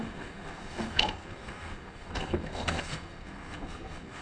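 Hands working at the neck of an old Sharp CRT television's picture tube, around its deflection yoke: a handful of irregular light clicks and knocks of plastic and metal parts.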